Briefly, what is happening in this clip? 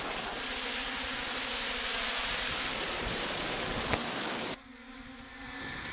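Hexacopter's six electric motors and propellers running in flight, heard loud and steady from a camera carried on the craft, with a thin high whistle over the rotor noise.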